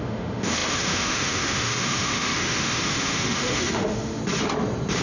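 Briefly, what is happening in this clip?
Compressed air hissing from a Hunter tire changer's pneumatic controls as its arms move.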